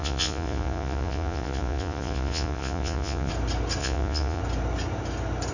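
Light, irregular clicks and taps of a chrome vacuum handle tube and its small fittings being handled and fitted together, over a steady low hum.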